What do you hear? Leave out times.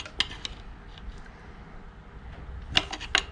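Steel tool clicking and scraping against the steel tab washer on a Toyota Land Cruiser FJ40 front wheel hub as a locking tab is bent over to lock the hub nut. The sound comes in short clusters of metallic clicks.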